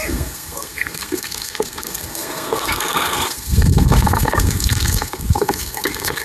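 Welsh Harlequin ducklings, about ten days old, peeping softly, with many small clicks of bills nibbling at dandelion leaves and dabbling in a water bowl. A louder low rumbling thump comes about three and a half seconds in.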